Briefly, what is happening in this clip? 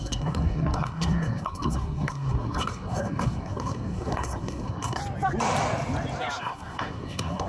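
Pickleball paddles striking a plastic ball in a rally: a run of sharp pops at irregular intervals, some from neighbouring courts, over a murmur of players' voices.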